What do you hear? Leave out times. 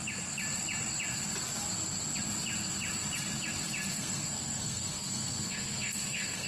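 Insect chorus made of two steady high-pitched drones.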